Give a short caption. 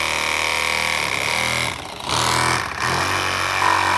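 Cordless one-handed reciprocating saw cutting through a plastic motorcycle saddlebag lid, its blade guided along a cutting template.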